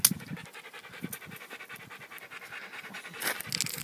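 A dog panting fast and steadily with its head down a rabbit hole it is digging. There is a louder burst of scraping near the end as it digs at the stony soil.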